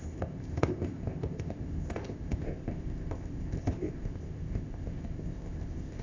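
A screwdriver turning a small bushing screw out of the metal frame of a 1920s Monroe model K mechanical calculator: scattered small clicks and scrapes, with sharper ticks about a half, one and a half and three and a half seconds in.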